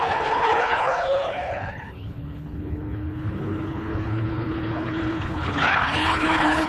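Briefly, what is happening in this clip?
Cars drifting.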